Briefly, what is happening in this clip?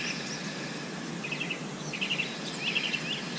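Wild birds chirping and trilling almost without pause.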